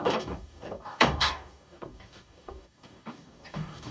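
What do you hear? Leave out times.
Knocks and clatter of a stainless steel milking pail and its lid being handled.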